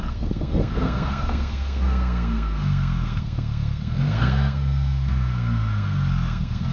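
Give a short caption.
Mercedes CLA engine heard at its exhaust tip, running while parked and revved several times, the pitch climbing and falling back with each blip.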